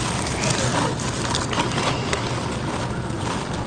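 White paper food bag rustling and crinkling as it is handled, giving a few short crackles over a steady low background hum.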